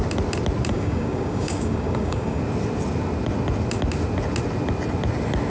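Stylus tapping and clicking on a tablet screen while handwriting, faint irregular light clicks over a low background hum.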